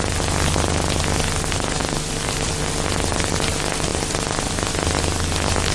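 Dense crackle and hiss of old-recording surface noise, with a low steady hum underneath.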